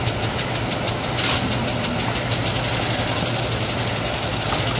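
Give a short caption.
Tripod-mounted impact sprinkler running: a rapid, even ticking from its swinging arm over the hiss of the water spray, with a steady low hum underneath.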